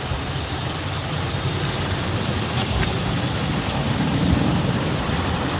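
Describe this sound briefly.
Insects calling with a steady, high-pitched trill at dusk over a low rumble.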